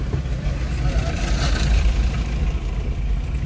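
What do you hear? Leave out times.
Steady low rumble of a car's engine and tyres heard from inside the moving car.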